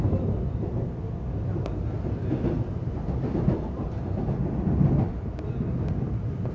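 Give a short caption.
Korail Line 4 electric commuter train heard from inside the car while running: a steady rumble of wheels on rail, with a few sharp clicks as the wheels cross rail joints and points.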